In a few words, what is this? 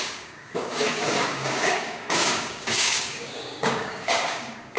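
putty knife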